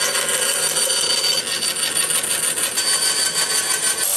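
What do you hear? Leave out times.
Benchtop bandsaw cutting through thin plywood with a dense rasping whir.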